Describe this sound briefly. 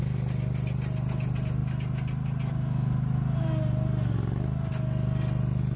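Small engine of a verticutting machine running steadily.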